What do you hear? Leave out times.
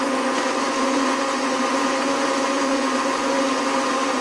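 Countertop blender blending a shake.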